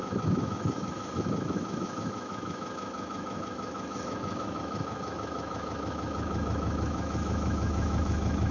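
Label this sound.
vehicle engine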